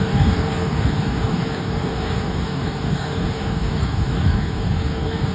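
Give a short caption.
Kubota combine harvester running as it cuts and threshes rice, a steady drone of engine and machinery.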